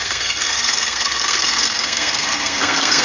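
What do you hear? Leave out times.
Ryobi cordless drill with a step drill bit boring out a bolt hole in a metal exhaust bracket, to make room for a U-bolt.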